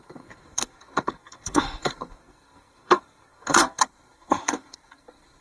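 Scattered metallic clicks and clinks of a hand tool working the injection pump bolts on a 4D56 diesel, loosening them to shift the pump's timing. One sharp click comes about three seconds in, followed by a few quick clinks.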